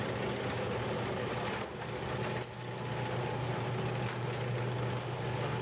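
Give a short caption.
Steady machinery din of a factory ship's fish-processing deck.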